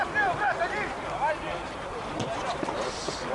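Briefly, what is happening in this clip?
Indistinct voices of players calling out across a football pitch.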